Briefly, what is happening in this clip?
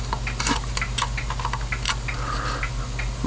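Scattered small clicks and taps of parts and tools being handled on a workbench, over a steady low mains hum.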